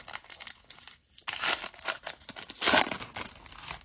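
Foil wrapper of a hockey card pack being torn open and crinkled by hand: a run of crackles, with a short lull a little over a second in.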